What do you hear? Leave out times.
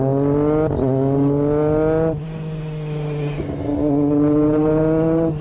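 Triumph Daytona 675's three-cylinder engine accelerating through the gears.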